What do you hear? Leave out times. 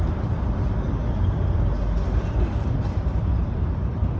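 Steady low rumble of urban street background noise with traffic, with no distinct sound standing out.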